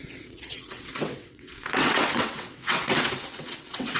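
Bubble wrap crinkling and crackling as it is pulled off a CO2 bottle, in irregular bursts that are loudest about two seconds in.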